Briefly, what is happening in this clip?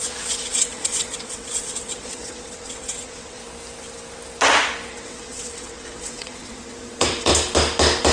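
Hammer taps on the aluminium cylinder head of a Honda CB450 engine as its cam-end covers are knocked loose. A couple of single knocks and some faint tool clinks come first.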